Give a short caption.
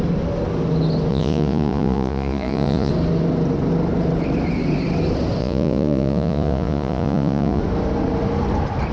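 Go-kart engine running hard on board as the kart laps the track, its note dipping and climbing through the corners, with other karts' engines close by.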